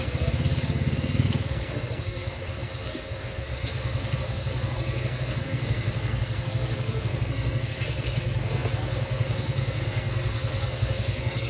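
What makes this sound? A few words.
frying oil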